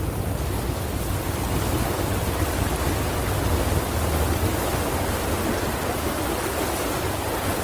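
Seasonal river in spate after rains: brown floodwater rushing steadily down a wide stony riverbed.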